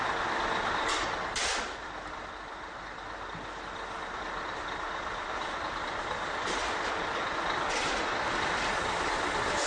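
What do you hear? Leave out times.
Steady mechanical rushing noise with a few sharp clicks scattered through it.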